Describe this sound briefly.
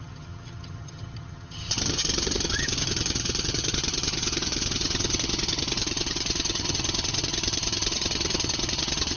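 A steady low hum.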